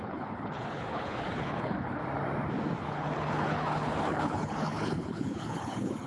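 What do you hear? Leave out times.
Jet airliner engines on landing approach.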